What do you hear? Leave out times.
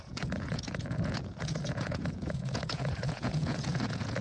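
Handling noise from a phone carried while walking: many quick, irregular knocks and rubs against the microphone over a steady low rumble.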